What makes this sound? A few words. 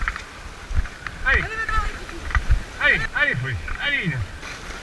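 dog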